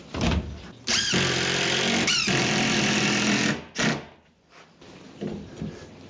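A handheld power tool's motor spins up with a rising whine about half a second in and runs steadily for nearly three seconds, with a second rise partway through. A short burst follows just after it stops, and a few knocks come before it.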